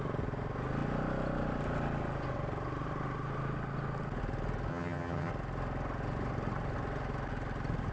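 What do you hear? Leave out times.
Motorcycle engine running at low speed over a rough, rocky dirt track.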